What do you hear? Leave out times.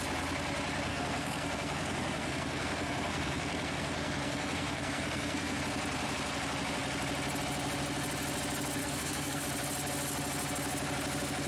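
Large vertical bandsaw mill running with a steady machine hum, its blade sawing lengthwise through a big teak log.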